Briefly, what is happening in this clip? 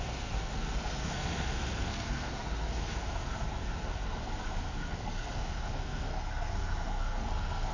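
An emergency vehicle siren sounding a rapid yelp, its pitch sweeping quickly up and down over and over.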